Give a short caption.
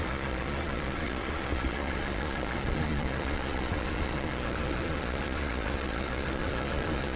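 Truck engine running steadily at an even, low speed, with no revving.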